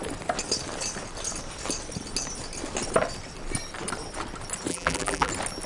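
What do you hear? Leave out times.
Hooves of several horses clip-clopping irregularly on a packed dirt street as riders mount and walk them off.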